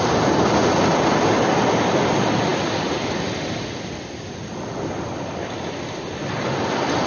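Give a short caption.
Sea surf breaking and washing up a sandy beach, a hiss that swells and fades with about four waves.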